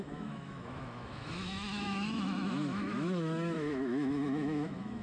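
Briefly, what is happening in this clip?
A 125 cc motocross bike's engine ridden hard, heard close up from the bike. It revs up in quick rising sweeps and drops back on shifts and off the throttle, over and over.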